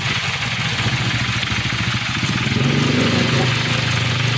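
An engine idling steadily with a fine, even pulse. About halfway through, a second, somewhat higher engine note grows in on top of it.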